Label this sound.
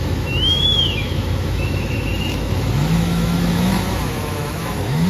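chainsaw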